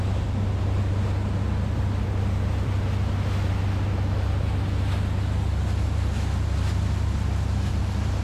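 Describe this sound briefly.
A 1997 Alden 34 motorboat under way at cruising speed in open ocean: a steady low engine drone, over the rush of wind and water along the hull.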